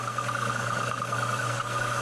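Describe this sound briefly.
Metal lathe running while turning down a 1-inch 6061 aluminium bar: a steady low hum with a continuous, rapidly wavering higher whine over it.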